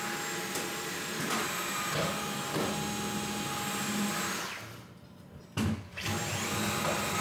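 Dyson vacuum cleaner running with a steady whine, and a few knocks along the way. A little past halfway it dies away for about a second, then starts up again.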